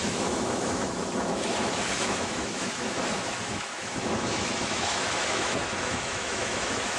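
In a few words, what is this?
wind and surf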